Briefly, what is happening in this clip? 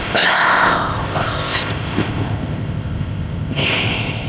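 A sleeping woman breathing.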